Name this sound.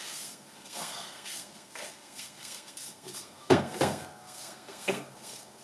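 scrubbing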